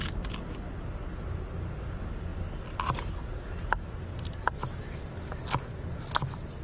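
Kitchen knife slicing a green chili pepper on a plastic cutting board: crisp cuts, each ending in a sharp knock of the blade on the board, about eight irregularly spaced strokes.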